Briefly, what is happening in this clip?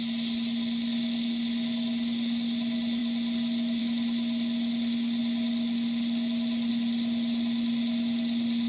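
Sawmill band saw running with a steady hum, its blade cutting lengthwise through a large log.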